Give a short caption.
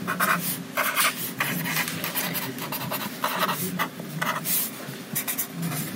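Pen writing by hand on a sheet of paper: quick scratchy strokes in short runs with brief pauses between words, as a line of text is written out.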